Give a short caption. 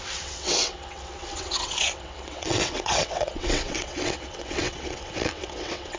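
Thick frost buildup in a freezer being scraped and broken off with a small hand scraper, in irregular crunching strokes mixed with sharp clicks and a few longer rasping scrapes.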